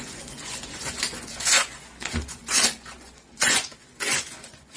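Ice cream delivery packaging being handled: about five short rustles and knocks in quick succession as tubs are lifted out.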